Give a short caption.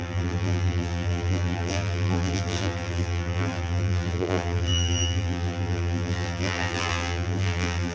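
A steady low mechanical hum.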